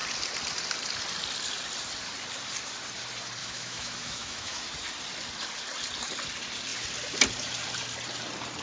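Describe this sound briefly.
Water trickling steadily in a rock-lined garden pond's water feature.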